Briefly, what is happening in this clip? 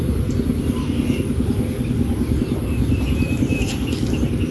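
Steady low outdoor background noise with a few faint bird chirps.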